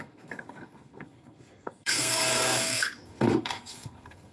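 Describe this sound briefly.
A Hitachi cordless drill with a twist bit drilling into a clamped wooden frame corner, in three short runs of a steady motor whine, with knocks of wood being handled between and after them.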